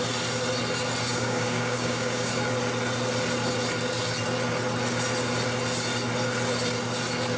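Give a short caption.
Power metal-cutting saw running steadily, its blade cutting through two lengths of 11/16-inch cold-rolled steel round bar, over a constant motor hum.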